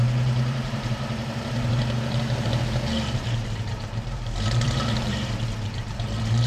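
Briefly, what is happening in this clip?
1955 Chevrolet 3100 pickup's engine starting and settling into a steady idle.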